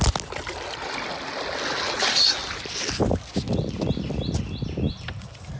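Water lapping and trickling against a canoe's hull, with a sharp knock just after the start and a few dull thumps a little past the middle.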